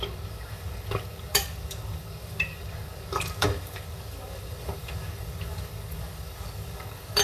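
Panko-breaded chicken pieces frying in hot oil with a steady sizzle, and sharp clicks of metal tongs against the bowl and pan as pieces are picked up and set into the oil; the loudest clatter comes near the end.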